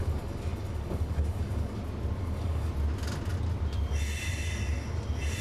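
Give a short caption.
Isumi 200-type diesel railcar running, heard from inside the cab: a steady low engine drone with scattered rail-joint clicks.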